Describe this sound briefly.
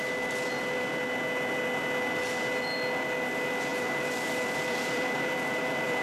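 Cold-rolled rebar production line machinery running: a steady whine from electric motors and drives, with a constant high tone over it and a few faint metallic clicks.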